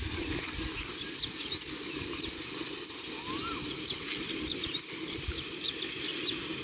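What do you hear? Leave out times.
Birds calling in open farmland.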